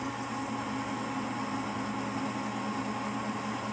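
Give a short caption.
Small radial arm drill press running under power feed, its motor and drive humming steadily with a steady whine while the twist drill cuts through a metal plate under load.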